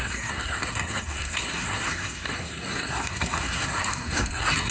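Battery-powered spray pump spraying car-wash shampoo onto a tractor's painted bodywork: a light patter of spray with scattered small clicks over a steady low hum.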